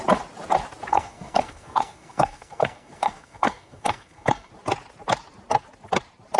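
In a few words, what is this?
riding simulator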